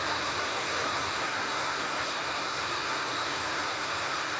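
Bridgeport mill head spindle and motor running at high speed, a steady whir that begins to die away at the very end.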